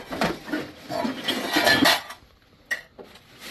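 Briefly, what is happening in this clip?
Dishes and pots clattering as they are handled.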